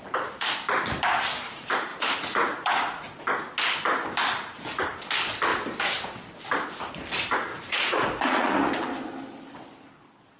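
Table tennis rally: a plastic ball clicking off the bats and bouncing on the table about twice a second, with a forehand chopper's backspin returns off a SPINLORD Irbis II max rubber. A louder, ringing knock comes about eight and a half seconds in, and then the sound fades away.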